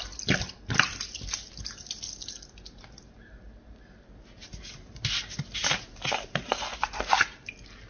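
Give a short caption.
Water splashing and dripping in bursts with short pauses between, the sound of water poured or run into a sink or basin.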